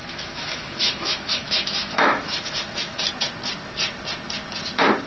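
Coarse nail file rubbed in quick short strokes over the surface of a French tip, etching it. Two sharp clicks stand out, one about two seconds in and one near the end.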